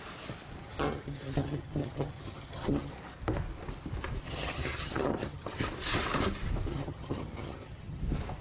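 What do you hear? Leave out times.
Metal parts of a pellet grill's folding front shelf being handled and unpacked: irregular clanks, clinks and knocks.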